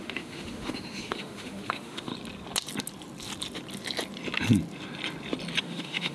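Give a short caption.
Close-up mouth sounds of chewing crispy fried chicken and rice: a steady run of small crackly crunches and wet clicks, with a spoon tapping and scraping in the plastic food tray.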